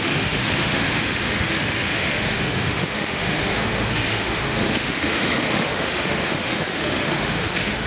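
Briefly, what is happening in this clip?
Bumper cars running around an arena, heard from aboard one: a steady, loud engine-and-motion noise with no pauses.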